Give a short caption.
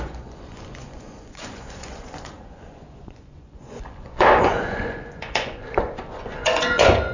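Studded fat-bike tire and wheel rim knocking and thudding as the tire is worked by hand on the rim.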